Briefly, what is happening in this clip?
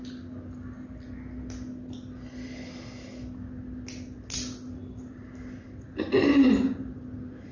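Crab and prawn shells cracking and snapping as they are peeled and broken apart by hand.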